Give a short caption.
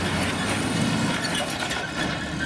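Claas Jaguar self-propelled forage harvester chopping grass from a windrow, its engine and cutterhead running steadily under load, with a tractor pulling the silage trailer alongside.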